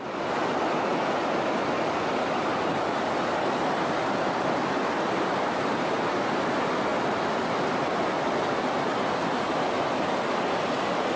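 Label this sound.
rapids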